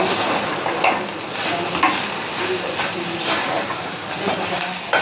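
Wooden spatula stirring and scraping grated coconut and jaggery around a stainless steel pot, with a few sharper scrapes against the pot. A light sizzle comes from the jaggery melting into the coconut over the heat.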